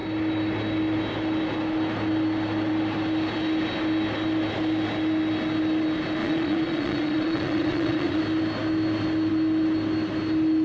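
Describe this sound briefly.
Cargojet Boeing 767 freighter's twin jet engines running at taxi power as the aircraft rolls past close by: a steady whine over a broad hiss.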